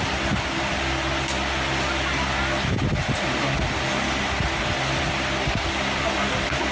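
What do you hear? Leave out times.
Steady hum of a room fan running, with soft taps of cards and deck boxes being handled on a play mat.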